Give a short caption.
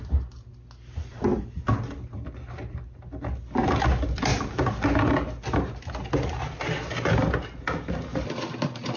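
Small parts being handled during hands-on assembly.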